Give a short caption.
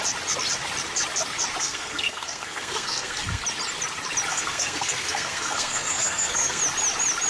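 Steady trickling, running water with small songbirds chirping over it, including two long runs of rapid, high, falling chirps typical of sunbirds.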